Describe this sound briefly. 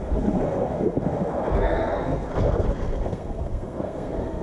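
Wind buffeting the microphone and water sloshing around an inflatable float tube while a hooked pike pulls on the line.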